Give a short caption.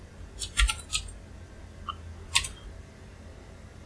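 Computer keyboard keystrokes, faint: a few scattered single key clicks.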